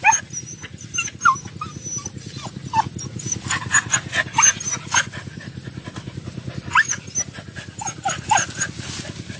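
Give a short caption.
Dogs digging and sniffing at a rat burrow.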